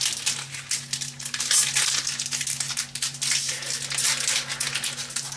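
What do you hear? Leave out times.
Magic: The Gathering booster pack's foil wrapper crinkling and crackling in the hands as it is worked open, a quick irregular run of crackles throughout. A steady low hum runs underneath.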